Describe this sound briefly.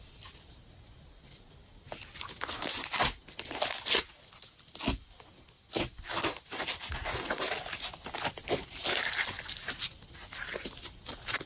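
Glossy slime being squished and stretched by hand, giving irregular sticky clicks, pops and crackles.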